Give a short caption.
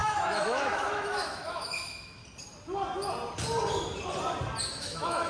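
Players and spectators shouting and talking in a large gym during a volleyball rally, with repeated thuds of the ball being struck and bounced.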